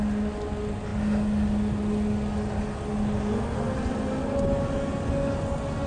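Wind buffeting the microphone and tyre noise from a Brompton folding bicycle being ridden on a paved path, with a steady hum that steps up in pitch about three and a half seconds in.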